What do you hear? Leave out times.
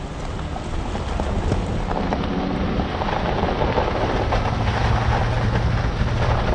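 A vehicle's engine running as it drives along a gravel road, with tyres on the gravel and wind buffeting the microphone.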